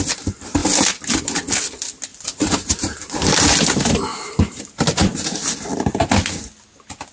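A blade slitting the packing tape on a cardboard box, with scraping and scratching on the cardboard and several sharp taps and clicks. There is a longer scraping rush about three and a half seconds in.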